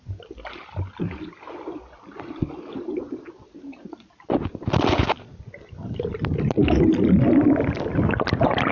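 Swimmers' movement heard through a microphone under the water of a swimming pool: muffled gurgling, bubbling and knocks. A sudden hissing rush of bubbles comes about four and a half seconds in, then a longer stretch of dense churning bubbles and thumps.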